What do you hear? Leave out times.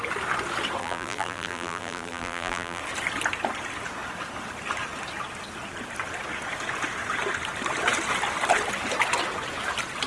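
Sprint kayak paddles splashing through the water: a steady trickling wash with many small splashes.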